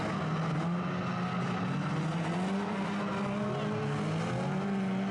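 Several stock-car engines running together at once, their overlapping notes rising and falling as the drivers work the throttle.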